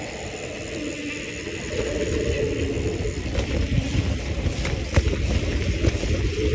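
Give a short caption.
A bicycle ride.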